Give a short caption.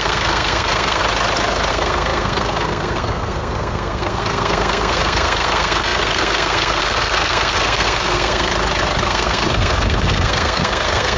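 A removal truck's engine idling steadily.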